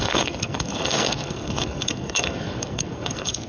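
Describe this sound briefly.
Wood campfire crackling, with sharp irregular pops from the burning split kindling.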